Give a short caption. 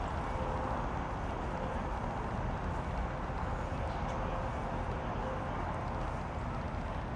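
Steady outdoor background noise, heaviest in the low end, with faint, indistinct voices in it.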